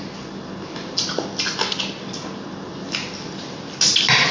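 Eating sounds at a table: a few light clicks and smacks while chewing and handling food, then a louder clatter of tableware about four seconds in as food is taken from the serving dish.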